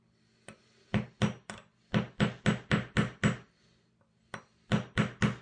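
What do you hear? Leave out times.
Hammer tapping a roll pin into an AR-15 gas block to lock the gas tube in place.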